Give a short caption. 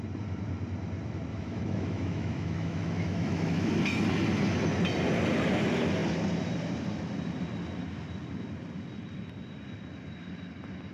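Diesel locomotive running light past the listener.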